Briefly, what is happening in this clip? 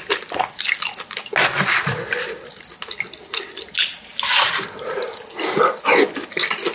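A person eating close to the microphone: irregular chewing, smacking and small mouth clicks.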